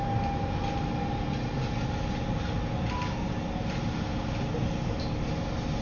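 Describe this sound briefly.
Siemens C651 metro train heard from inside the car: a steady low rumble with faint steady tones as it runs slowly into the station and stops.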